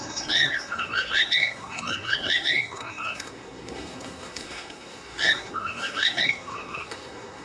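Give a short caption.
Canaries singing.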